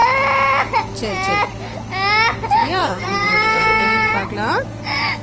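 A toddler crying in a series of high, wavering wails, the longest coming about three and a half seconds in.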